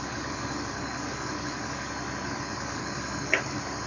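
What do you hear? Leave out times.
Pindad excavator's diesel engine and hydraulics running steadily as it loads a Hino dump truck, with the truck's engine running alongside.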